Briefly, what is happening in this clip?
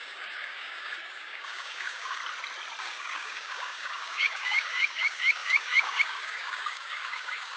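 Japanese stream frog (kajika frog, Buergeria buergeri) calling: a quick run of about eight short rising whistle-like notes.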